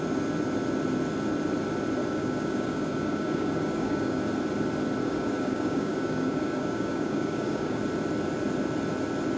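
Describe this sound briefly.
Screen PlateRite 8100 (PT-R8100) platesetter running while it images plates: a constant, even machine whir with several steady tones from its spinning drum.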